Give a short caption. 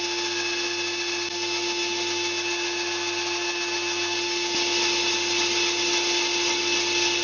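Bandsaw running with a steady hum and whine, its narrow blade cutting a small wooden block into a dog shape.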